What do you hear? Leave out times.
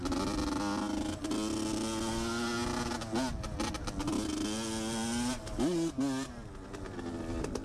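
Honda CR85 two-stroke dirt bike engine being ridden, its pitch rising and falling over and over as the throttle is worked and gears change.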